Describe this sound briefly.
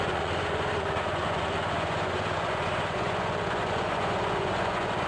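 Snail and chicken-bone grinding machine running steadily: a constant machine drone as its screw auger forces snail and bone through the die plate.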